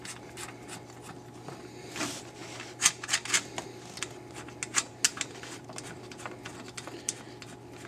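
Sharp clicks and taps of wire ends being fastened to the binding posts of a regulated DC bench power supply. The clicks come thickest and loudest about two and a half to five seconds in.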